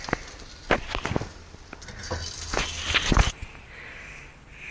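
Metal spatula clinking and scraping against a plate as cooked prawns are pushed into place: a handful of sharp clicks over the first three seconds, ending with a dull thump, then near quiet.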